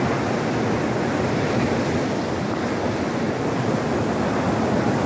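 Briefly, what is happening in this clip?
Sea waves breaking and washing up a pebble beach: a continuous rush of surf that swells a little louder now and then.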